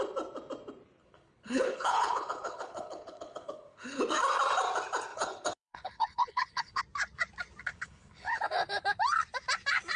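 A man laughing heartily in long stretches, then, after a cut about five and a half seconds in, a young boy's high-pitched laughter in rapid repeated bursts, several a second, growing fuller near the end.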